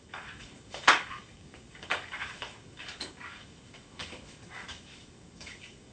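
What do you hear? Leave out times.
A person moving about in a small tiled bathroom.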